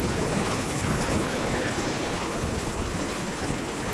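Whitewater of a river rapid rushing and churning close around a packraft, a steady, even wash of water noise.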